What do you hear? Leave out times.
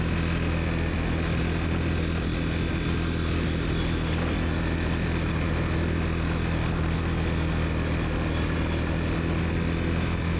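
Sport quad (ATV) engine running steadily under way.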